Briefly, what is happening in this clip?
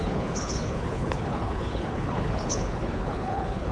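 Outdoor background noise, a steady low rumble, with a few short, high bird chirps spread through it, about three in all.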